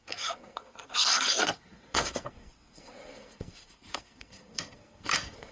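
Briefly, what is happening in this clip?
Metal parts of a Charles Daly N4S 12-gauge semi-auto shotgun being worked by hand: the gas piston housing is slid on the magazine tube and the split half-ring retainers are worked free.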